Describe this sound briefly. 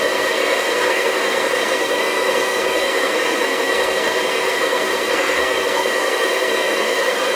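Helicopter turbine engine and rotor running steadily in flight, heard from inside the cabin: a constant whine of several high tones over a dense rushing hiss.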